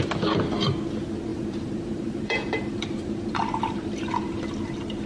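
Coffee being poured from a glass carafe into a mug, with a few clinks and knocks as the carafe is handled, over a steady low hum.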